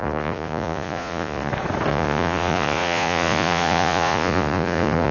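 A heavy vehicle with a loud exhaust passing close by at speed. It makes a rushing noise that builds and is loudest about four seconds in, with wind buffeting the microphone.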